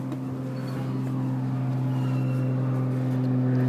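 Airplane passing overhead: a steady low engine drone that grows louder throughout.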